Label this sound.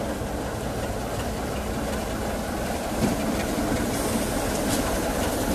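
diesel locomotive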